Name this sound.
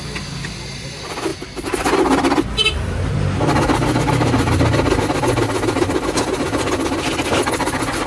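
grinder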